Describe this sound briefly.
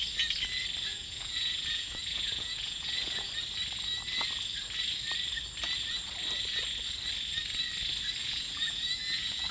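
Evening chorus of small paddy frogs and insects: a dense, pulsing mass of calls under a steady high insect whine.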